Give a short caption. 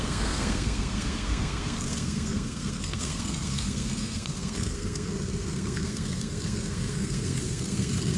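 Longboard urethane wheels rolling over asphalt, mixed with wind rushing on a fast-moving microphone.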